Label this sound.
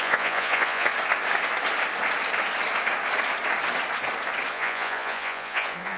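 applause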